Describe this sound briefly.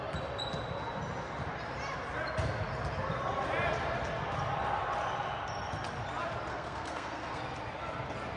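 Volleyballs being struck and bouncing off a hardwood gym floor across several courts, scattered knocks throughout.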